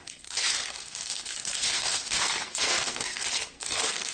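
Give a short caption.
Wrapper of an Upper Deck Series 2 hockey card pack crinkling as it is torn open and peeled back by hand.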